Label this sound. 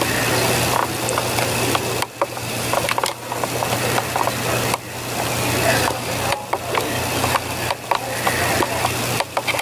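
hum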